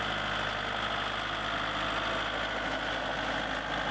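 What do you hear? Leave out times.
Kubota compact loader-backhoe tractor's diesel engine running steadily.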